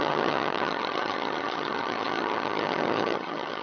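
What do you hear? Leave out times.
Four Clyde EMD 49 class diesel-electric locomotives hauling a grain train, running under power as they pass, with their EMD eight-cylinder diesel engines droning and wheels running on the rail.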